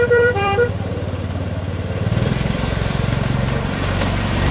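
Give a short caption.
Engine of a miniature-railway Hymek-outline locomotive running steadily while hauling the train.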